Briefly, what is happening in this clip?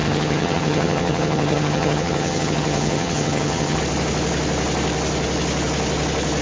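Band sawmill machinery running steadily, a motor-like hum over a constant hiss.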